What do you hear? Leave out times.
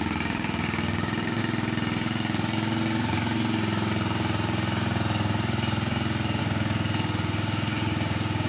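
2002 Kawasaki KL250 Super Sherpa's air-cooled single-cylinder engine idling steadily just after a cold start, with the choke on.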